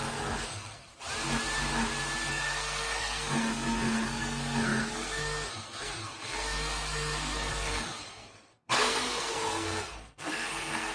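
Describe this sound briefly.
Corded electric jigsaw cutting through a C4 Corvette's removable roof panel. The motor spins up to a steady whine, stops and restarts several times.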